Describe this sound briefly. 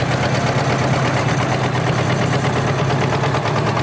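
Two-cylinder Petter PH2 air-cooled diesel engine of a Benford dumper running steadily with a rapid, even knock, just hand-cranked into life after standing unused for a long time.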